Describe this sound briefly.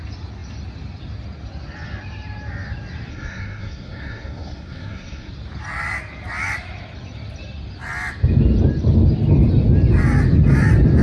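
Birds chirping faintly.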